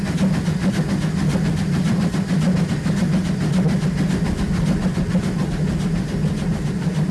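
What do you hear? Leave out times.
Steam locomotive running along the line, heard close up from a microphone mounted on the front of the engine: a loud, steady mix of running gear and wheels on the rails.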